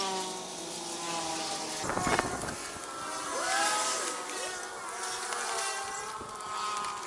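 A fly buzzing close by, its pitch wavering slowly, with a short dull thud about two and a half seconds in.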